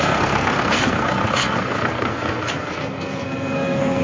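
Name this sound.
tractor engine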